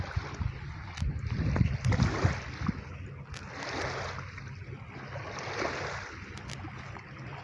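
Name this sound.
water waves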